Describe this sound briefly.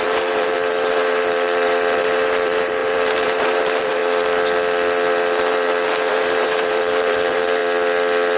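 An engine running at a steady speed with a constant pitch.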